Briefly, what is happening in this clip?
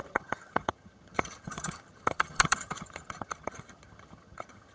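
Mountain bike riding over a rocky trail: a rapid, irregular clatter of knocks as the tyres and frame strike loose stones.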